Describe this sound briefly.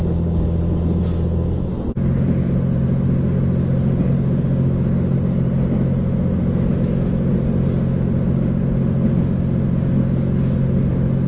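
Steady drone inside a JR Hokkaido H100 diesel-electric railcar under way: its diesel engine and running gear.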